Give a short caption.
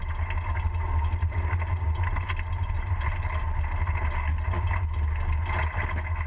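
Unpowered soapbox cart coasting downhill on an asphalt road, heard from on board: a steady rush of wind buffeting the microphone and rolling rumble from the wheels on the road, with a constant whine in it.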